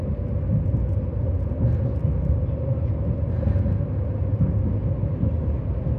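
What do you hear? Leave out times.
Tram running along its track, heard from aboard: a steady low rumble of wheels on rails with a steady hum over it and light clicks and rattles now and then.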